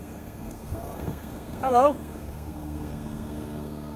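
Engine of a small motor cruiser passing close by on a canal: a steady low drone with several held tones.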